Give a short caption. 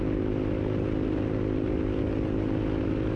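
Motorcycle engine running at a steady pitch at cruising speed, heard from the rider's seat, with road and wind noise.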